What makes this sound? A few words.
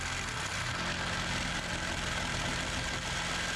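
reciprocating saw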